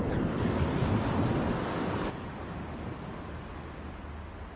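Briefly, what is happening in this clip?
Small surf breaking and washing up over shallow sand, with wind on the microphone.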